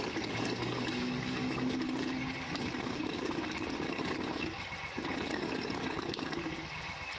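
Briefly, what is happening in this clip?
Royal Enfield Thunderbird 350's single-cylinder four-stroke engine running at idle with a fast, even pulse.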